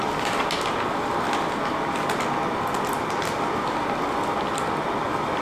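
Canister camp stove burner hissing steadily under a pan of boiling water, with scattered clicks and crinkles as a plastic bag of ravioli is tipped into the pan.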